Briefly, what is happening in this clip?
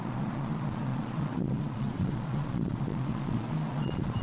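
Outdoor ambience of steady distant road traffic, with irregular rustling steps through grass in several spells and short high bird chirps now and then.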